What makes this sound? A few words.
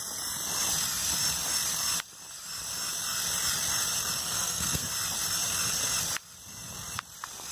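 electric motor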